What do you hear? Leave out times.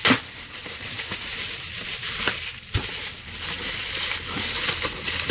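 Plastic packaging crinkling and crackling as it is handled, in a dense run of irregular snaps and rustles.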